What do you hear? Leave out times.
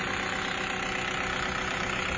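Kubota M6040 tractor's diesel engine idling steadily.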